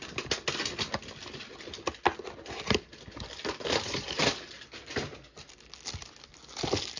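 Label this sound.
cardboard box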